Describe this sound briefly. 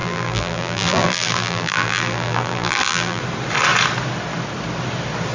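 Kitchen knife chopping green chillies on a glass plate.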